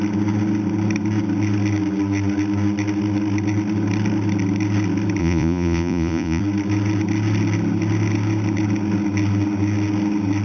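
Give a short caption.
DJI F550 Flame Wheel hexacopter's six electric motors and propellers humming steadily in flight, heard close up from the onboard camera, with small shifts in pitch as the throttle changes.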